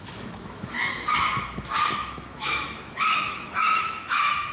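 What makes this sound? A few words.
dog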